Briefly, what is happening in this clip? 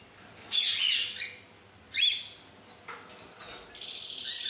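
A flock of cockatiels chirping and screeching.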